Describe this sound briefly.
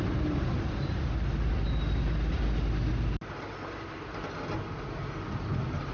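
Komatsu PC200 hydraulic excavator's diesel engine running steadily under load as it digs, with a few short knocks from the bucket.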